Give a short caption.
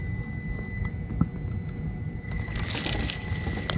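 Traxxas TRX-4M Bronco RC crawler creeping over loose broken boards: the small electric drive whines steadily while the tyres crunch and click on the wood.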